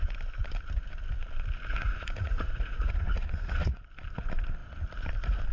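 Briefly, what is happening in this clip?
Mountain bike descending a dirt forest trail at speed: wind buffeting the camera's microphone, with frequent rattles and knocks from the bike over roots and bumps and a steady high-pitched hum throughout.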